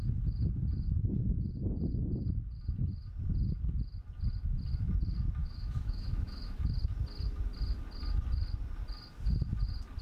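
Crickets chirping in a steady rhythm, a little over two high chirps a second, over a loud, uneven low rumble that swells and fades.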